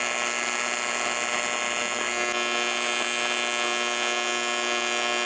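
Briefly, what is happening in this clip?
AC TIG welding arc on thin aluminium from a Sanjoe TIG200 AC/DC welder, set to 120 Hz AC frequency and 35 AC balance.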